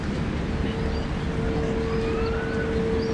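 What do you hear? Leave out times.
Outdoor city street ambience: a steady low rumble of traffic with a constant hum running through it, and a few faint high chirps.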